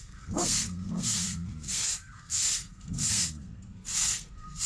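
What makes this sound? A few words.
rasping strokes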